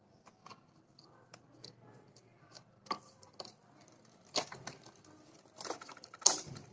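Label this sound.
cardboard box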